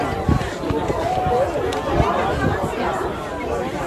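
Several people chatting at once, overlapping voices with no single clear speaker.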